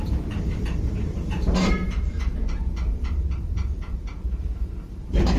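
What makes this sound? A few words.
elevator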